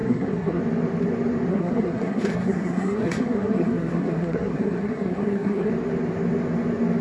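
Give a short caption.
Steady mechanical hum with a low drone that does not change.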